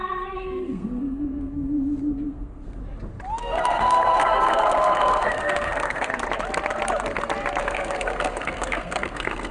Katharinenstraße, Dortmund, Germany - onebillionrising, joining the dance...
...joining the dance… mics in my ears… good to see that quite a few men are joining the dance...
global awareness of violence against women